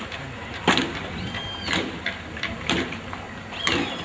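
Handling noises: a few sharp knocks about a second apart with rustling between them, and a short high chirp twice.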